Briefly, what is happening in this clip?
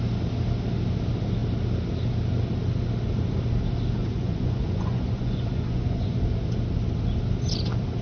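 Steady low outdoor background hum, with a few brief high chirps scattered through.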